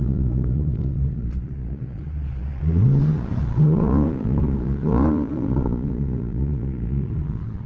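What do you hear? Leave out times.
2017 Ford Mustang GT's 5.0 Coyote V8 through an X-Force Varex cat-back exhaust with its valves open, revving up in several quick rising surges over a steady low rumble.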